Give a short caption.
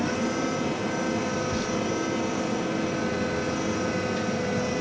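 Backhoe loader's diesel engine running steadily under working load.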